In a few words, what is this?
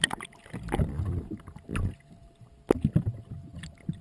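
water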